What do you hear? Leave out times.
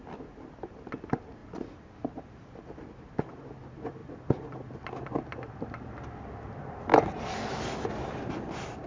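Fingers handling a cardboard box and picking at its stick-on tape seal: scattered taps and clicks with short bouts of scraping and rustling.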